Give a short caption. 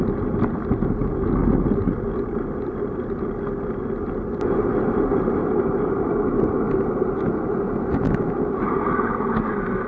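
Steady rumble of a bicycle ride heard from a camera mounted on the bike: tyres rolling on asphalt and wind on the microphone.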